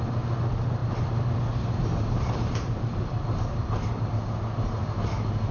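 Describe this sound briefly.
Electric tram under way on its rails: a steady running rumble with a deep hum.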